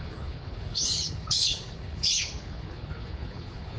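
Infant long-tailed macaque squealing: three short, high-pitched cries in quick succession.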